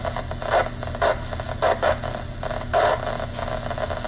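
Yaesu FT-891 ham transceiver receiving a 10-metre FM repeater channel: hissy static with irregular crackling bursts over a steady low tone. The operator puts it down to picking up several repeaters at once and one of them being jammed.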